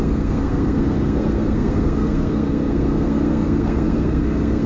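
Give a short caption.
Suzuki V-Strom 1050XT's V-twin engine with a GR Moto exhaust, running at a steady cruising speed with no change in pitch, under a low rush of wind and road noise.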